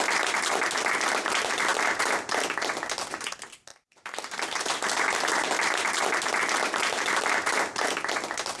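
Applause from a crowd: dense clapping in two stretches, broken by a brief gap about three and a half seconds in, and cutting off abruptly near the end.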